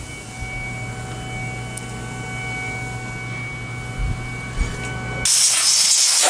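Steady electrical hum and whine from the Tormach PCNC 1100 CNC mill standing with its spindle stopped, with two soft knocks, then about a second of loud hissing from a compressed-air blow gun clearing chips from the freshly milled slot in the steel soft jaw.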